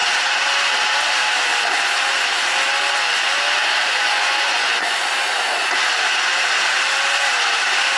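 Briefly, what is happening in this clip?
Steady road and wind noise inside a car cruising on an expressway.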